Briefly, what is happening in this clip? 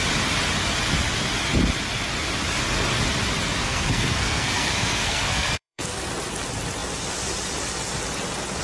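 Heavy rain pouring down in a thunderstorm, a dense steady hiss.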